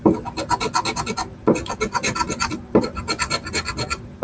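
A scratch-off lottery ticket being scratched: rapid back-and-forth scraping strokes, about eight a second, in four quick runs with short breaks between them.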